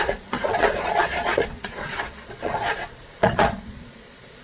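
Spatula stirring and scraping masala paste through hot oil in a non-stick pot, in quick irregular strokes over a soft sizzle as the spices fry on low heat. Two louder strokes come about three and a half seconds in, after which only the quiet sizzle remains.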